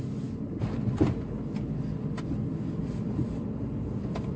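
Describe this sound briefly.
A car driving along a city road, heard from inside its cabin: a steady low rumble of engine and tyre noise. A few faint clicks sound inside the car.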